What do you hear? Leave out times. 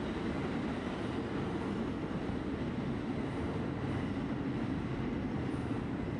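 New York City Subway trains running through the tunnel: a loud, steady rumble of steel wheels on rail with scattered rail clicks.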